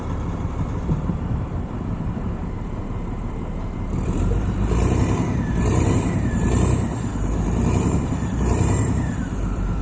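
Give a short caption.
Heavy diesel engine of a container handler running steadily.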